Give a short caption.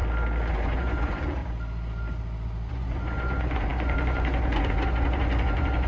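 John Deere 50G compact excavator's diesel engine running steadily at idle.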